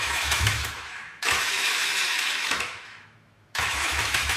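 Yamaha XS650 electric starter pressed three times, each press giving an awful mechanical noise about a second long that cuts in suddenly and fades away, without the engine catching. The owner thinks something is wrong with the starter, even after repairing its bendix gear.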